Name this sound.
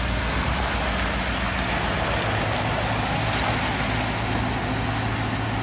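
truck engine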